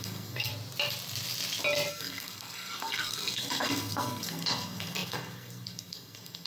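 Fennel seeds, black peppercorns and cumin sizzling in hot sesame oil in a stainless steel pan while a wooden spatula stirs and scrapes them, with sharp pops and clicks now and then. This is the tempering stage, the seeds starting to splutter.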